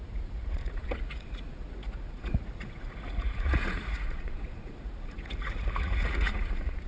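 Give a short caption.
Sculling in a Bay 21 open-water rowing shell: oar blades splashing and swishing through the water with each stroke.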